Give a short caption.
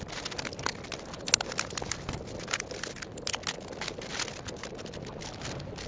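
Flat-pack standing desk parts being unpacked and handled: scattered light clicks and knocks of the metal frame pieces and packaging, with a few sharper knocks.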